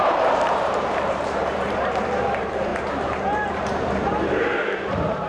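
Football stadium crowd ambience: a steady murmur of spectators with a few faint distant shouts.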